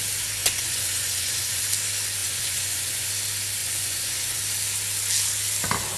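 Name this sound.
frying pan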